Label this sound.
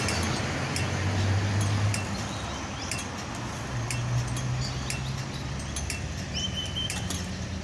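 street traffic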